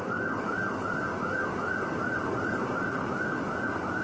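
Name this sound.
siren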